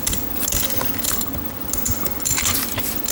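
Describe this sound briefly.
Clay poker chips clicking as they are handled and stacked at the table: a scatter of sharp, irregular clicks over a faint steady low hum.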